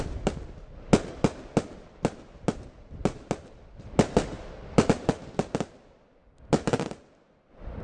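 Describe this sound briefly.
Lesli 'I Am The Night' Royal Class firework battery firing shot after shot, with loud sharp reports and dense crackling from its bursting red stars.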